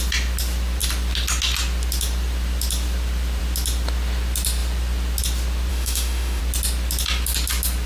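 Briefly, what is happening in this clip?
Irregular clicks of a computer mouse, some in quick pairs, over a steady low electrical hum.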